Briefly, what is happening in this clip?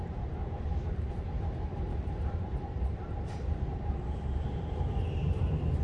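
Inside a Z 20500 double-deck electric multiple unit running at speed.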